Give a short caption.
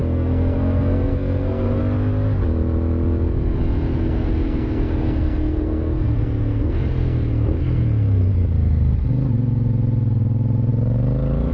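Yamaha Tracer 7's 689 cc parallel-twin engine running through a GPR aftermarket exhaust while riding. It accelerates through the gears: the revs climb and drop sharply at each quick gear change, several times over, with slower falls where the bike eases off.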